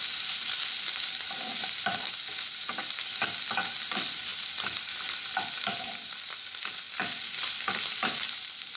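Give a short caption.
Celery, carrot and mushroom slices sizzling in hot oil in a nonstick wok, stir-fried with a wooden spatula that scrapes and taps against the pan again and again.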